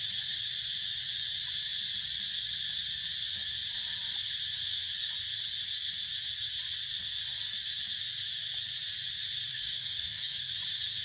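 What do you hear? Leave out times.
Steady, dense chorus of insects, a continuous high-pitched shrill with no pauses or rhythm.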